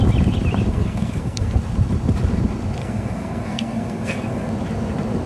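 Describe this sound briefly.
Horse cantering on a sand arena.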